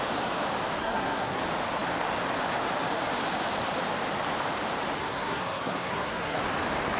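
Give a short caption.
Tsunami water surging and churning through a bay: a loud, steady, unbroken rush of turbulent water.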